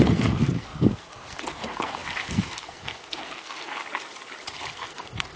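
Clothes being hand-washed in a plastic basin of soapy water: a slosh as the cloth is plunged and worked at the start, then water trickling and dripping off the lifted cloth, with another slosh near the end.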